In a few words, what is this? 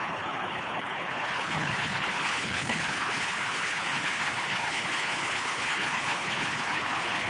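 wind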